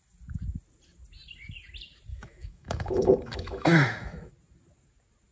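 A few faint bird chirps about one and a half seconds in, then two short louder sounds around two and a half and three and a half seconds in, the second falling in pitch; the sound drops out shortly after.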